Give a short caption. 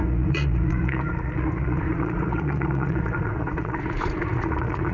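Potato-and-mince curry simmering and bubbling in an open pressure-cooker pot on the stove, over a steady low rumble.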